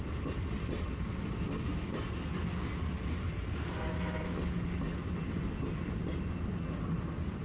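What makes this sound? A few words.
passenger train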